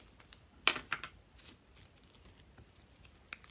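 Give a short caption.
Slime being pushed out of the cells of a plastic ice cube tray and squeezed by hand: many small sticky clicks and crackles, with a few louder crackling bursts now and then.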